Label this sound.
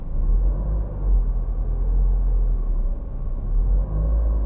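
car engine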